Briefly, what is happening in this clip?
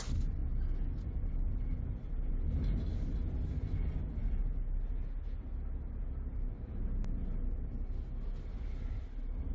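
Steady low rumble of a harbour passenger ferry under way, its engines running.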